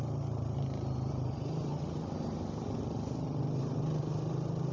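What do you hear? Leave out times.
Motorcycle engine running while riding, its pitch rising and falling with speed.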